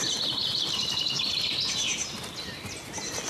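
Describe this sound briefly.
Songbirds twittering and trilling on and off throughout.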